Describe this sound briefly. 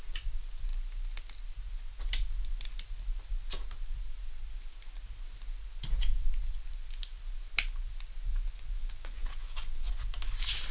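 Plastic LEGO pieces being handled and pressed together: scattered, irregular small clicks.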